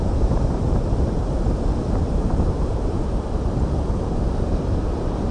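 Wind buffeting the microphone in a steady low rumble. Near the end a thin, high, steady whine sets in as the quadcopter drone's motors start up.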